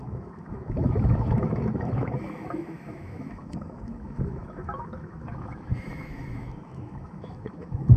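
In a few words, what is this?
scuba bubbles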